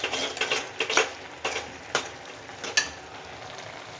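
Steel spoon stirring and scraping cooked sponge gourd (gilki) sabzi in a stainless steel pot. It starts as a run of scrapes, then a few sharp clinks of spoon on metal about a second, two seconds and three seconds in, after which only a steady hiss is left.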